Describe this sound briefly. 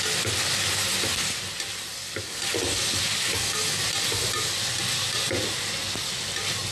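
Chopped onions and tomatoes sizzling quietly in oil in a pressure cooker pot, with a steel spoon stirring and scraping against the pot in scattered clicks and taps.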